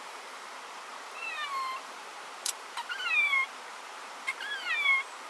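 An animal calling three times, about a second and a half apart, each call short and falling in pitch, with a sharp click just before the second call.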